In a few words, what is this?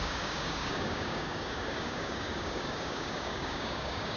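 waterfall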